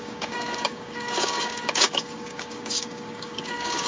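Juki sewing machine running, basting D-ring tabs onto a zipper gusset: a steady motor hum, with the stitching picking up in two short stretches and a sharp click about two seconds in.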